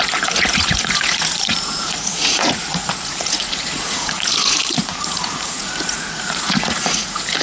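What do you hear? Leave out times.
Water squirted from a plastic squeeze bottle, trickling and splashing faintly in a plastic gold pan, among irregular small clicks and knocks of handled plastic.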